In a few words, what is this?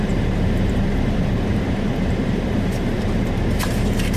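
wind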